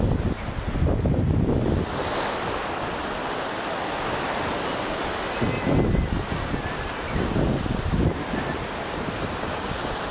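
Small sea waves breaking and washing up the sand at the shoreline, with wind buffeting the microphone in gusts near the start and again in the second half.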